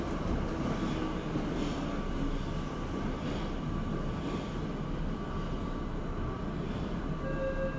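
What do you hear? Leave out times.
Tokyo Metro Marunouchi Line 02 series subway train running: a steady rumble of wheels on rail, with occasional faint rail-joint knocks.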